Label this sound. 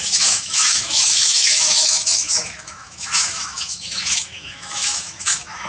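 leaf rustling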